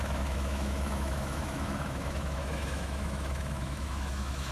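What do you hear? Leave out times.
A light single-engine helicopter's rotor and engine running loud and steady as it touches down on the helipad and keeps running on the pad.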